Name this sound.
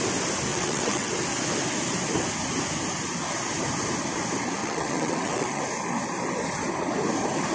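ocean waves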